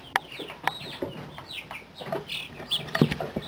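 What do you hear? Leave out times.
A brooder full of month-old chicks peeping and chirping nonstop in short, high calls, with some lower clucks. Scattered sharp taps sound among them.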